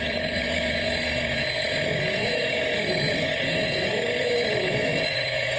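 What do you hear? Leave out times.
Optimum BF20L mill converted to CNC, milling an aluminium plate with a small end mill: a steady machine whine from the spindle.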